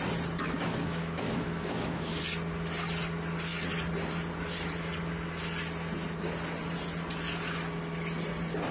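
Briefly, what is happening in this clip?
A mason's steel trowel scrapes and pats wet concrete as it is spread and smoothed between wooden plank forms.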